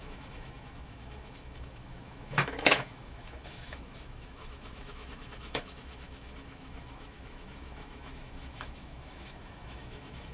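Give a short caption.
Coloured pencil rubbing softly on the paper of a colouring book as a child colours.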